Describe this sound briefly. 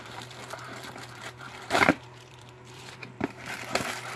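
Clear plastic knife sleeves and wrapping crinkling as knives are handled and pulled out of a cardboard box, with scattered small clicks.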